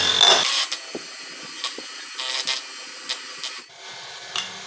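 Light metallic clicks and small clanks as parts are handled and a buffing disc is fitted on a bench buffer's spindle. The clicks come one at a time, roughly every half second to second, over a steady hiss.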